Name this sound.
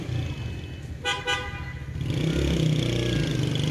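vehicle horn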